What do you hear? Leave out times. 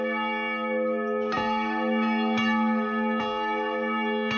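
Two church bells swung by hand and ringing together at full peal, heard from inside the belfry: the 700 kg St. Barbara bell cast by the Schrötters in 1614, tuned to a1, and the 2016 St. Francis bell, tuned to e2. Their clappers strike in a steady, overlapping run of strokes over a loud, continuous hum.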